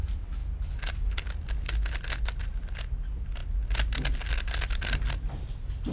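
Plastic 3x3 speed cube being turned fast by hand during a blindfolded solve, its layers clicking in two quick bursts of turns, the second denser, with short pauses between. A steady low hum runs underneath.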